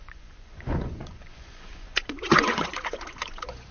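Lake water sloshing and splashing at the side of a boat as a bass held in the water kicks free and swims off. There is a short splash about a second in, then a longer, louder stretch of splashing from about two seconds in.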